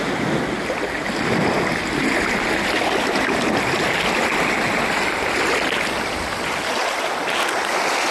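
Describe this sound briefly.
Small waves lapping and washing on a pebble lakeshore, a steady wash of water with a few faint clicks scattered through it.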